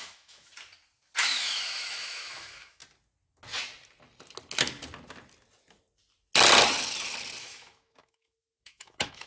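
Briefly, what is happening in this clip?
Cordless impact wrench hammering in several short bursts on the front strut top-mount nuts of a Honda CR-X, with clinks and knocks of the socket and tools between bursts.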